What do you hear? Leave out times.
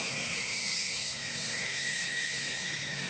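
Aircraft engine noise.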